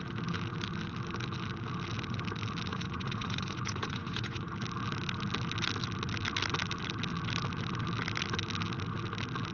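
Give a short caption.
Bicycle riding over a packed-snow path, heard through a camera fixed to the bike: a steady noise of tyres on snow with frequent small rattles and knocks from the loose camera mount.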